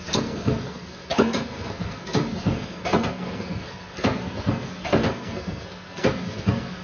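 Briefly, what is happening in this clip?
Automatic row-type wire mesh spot welding machine at work.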